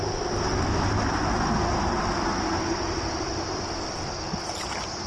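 Steady outdoor background of a low rumble and soft hiss, with a constant high-pitched drone of insects and no distinct event.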